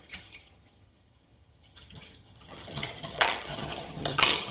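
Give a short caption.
A business card being pushed and worked into a hole in a hollow-core masonite door panel, with a few sharp taps and scrapes against the door skin.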